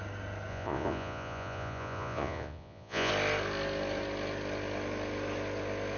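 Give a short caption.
Bean-to-cup espresso machine making a coffee: a few clicks.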